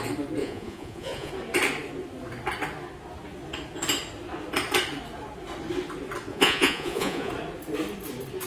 cheap restaurants in japan
ambience, city, field-recording, noise